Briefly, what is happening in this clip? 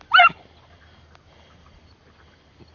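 Beagle baying on a rabbit. It gives two short bays.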